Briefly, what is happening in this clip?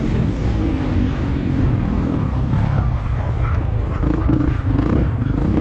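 Motocross bike engine heard from the rider's helmet camera, its pitch rising and falling repeatedly with the throttle through a corner and down a straight, over a heavy low rumble of wind on the microphone.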